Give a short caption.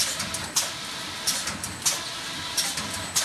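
Side seal shrink wrapping machine running: a steady drone of conveyors and shrink tunnel.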